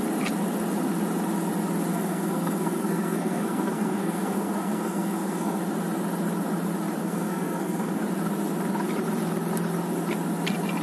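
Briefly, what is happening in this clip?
Cruiser motorcycle riding at a steady road speed: the engine runs with an even, unchanging drone, mixed with a steady hiss of tyres on the wet road.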